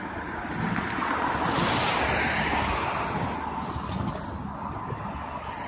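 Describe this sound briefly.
Road traffic on a multi-lane street: a vehicle passes.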